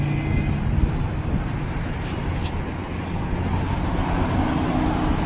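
Road traffic passing nearby: a steady low rumble of cars, with a faint engine hum coming and going.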